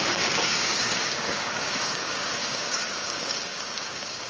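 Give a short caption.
Welding thermite burning in a refractory crucible.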